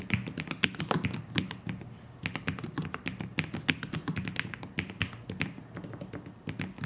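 Typing on a Lofree Flow low-profile mechanical keyboard with an aluminium case: a quick, uneven run of many soft keystroke clicks, with a creamy, gentle sound.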